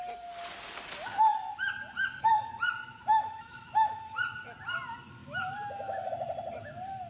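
Gibbon calling: a held hoot, then a run of loud, short, rising whoops about every half second, then a long rising note that breaks into a fast quavering trill near the end.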